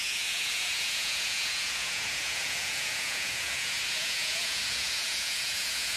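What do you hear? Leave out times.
LNER Peppercorn A1 Pacific steam locomotive Tornado pulling away, with a steady loud hiss of steam from its open cylinder drain cocks.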